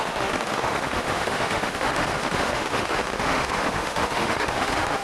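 FDM 3D printer at work, played back at high speed: a dense hiss of rapid clicks and chatter with brief pitched whines.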